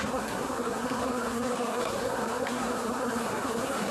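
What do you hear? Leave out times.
A colony of Caucasian honeybees buzzing with a steady hum in an opened hive, with a few light clicks now and then.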